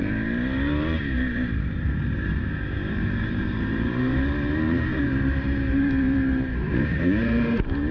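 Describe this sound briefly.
KTM motocross bike engine revving hard and easing off over and over as it is ridden round a dirt track, pitch climbing and dropping repeatedly. Heard from a helmet chin-mount camera with wind rush over the microphone.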